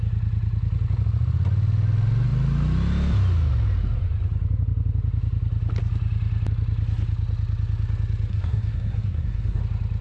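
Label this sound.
ATV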